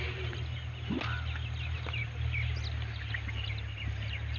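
Small birds chirping faintly over a steady low rumble, with one short, sharp rising whoosh about a second in.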